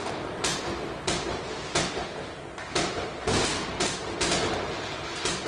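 New Year's fireworks and firecrackers going off in quick, irregular succession: sharp bangs about twice a second, some close and loud, over a steady low hum.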